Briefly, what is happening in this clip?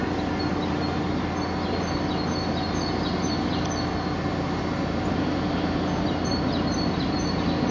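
Distant steam locomotive approaching along a main line.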